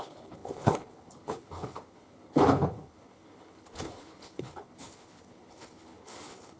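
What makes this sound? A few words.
plastic bag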